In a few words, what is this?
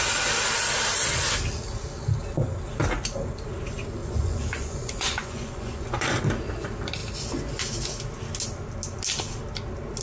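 spray can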